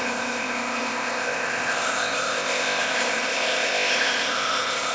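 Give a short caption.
Handheld heat gun running at full blast, a steady fan-motor hum with rushing air, warming a liquid-nitrogen-cooled pot.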